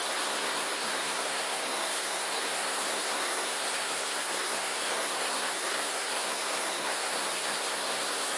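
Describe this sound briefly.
Shallow rocky mountain stream rushing over stones in small rapids: a steady, unbroken rush of water.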